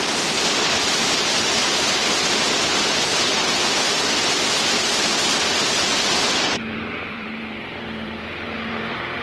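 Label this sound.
rushing water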